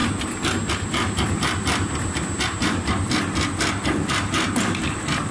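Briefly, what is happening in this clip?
Pellet press running, pushing poultry farm waste through its 8 mm pellet die: a steady machine drone with a fast, regular clacking beat.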